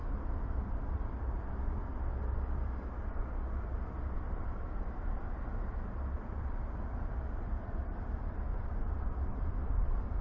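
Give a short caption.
Wind buffeting the microphone over steady airport background noise: a deep, uneven rumble with a faint, steady high whine.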